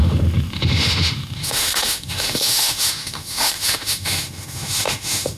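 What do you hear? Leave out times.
Paper and tape being handled: faint, irregular crinkling and rustling with short sharp tearing crackles.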